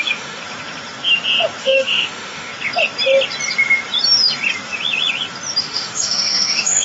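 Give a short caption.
Forest birdsong: several songbirds chirping and trilling over one another in short, scattered phrases.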